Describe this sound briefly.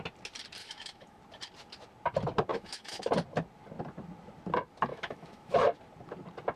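Handling sounds of a round chipboard disc and a metal bolt: irregular knocks, clicks and scrapes as the disc is turned and worked by hand.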